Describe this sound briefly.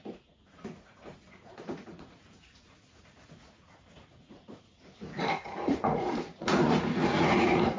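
Wooden blanks with paper templates stuck on them being handled, slid and set down on a wooden workbench. Faint light clicks come first.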